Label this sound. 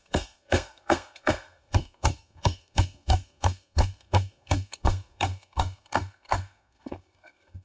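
hammer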